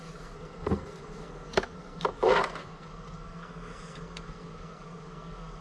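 Water being stirred in a plastic jerrycan around an immersion heater: a few light knocks and a short swish of water, over a steady low buzzing hum.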